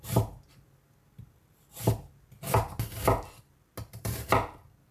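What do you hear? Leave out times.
Chef's knife chopping an onion on a wooden cutting board.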